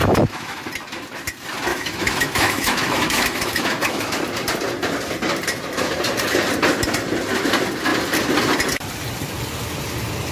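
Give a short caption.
Hailstones pelting down in a heavy hailstorm: a dense hiss made of countless sharp ticks and clicks.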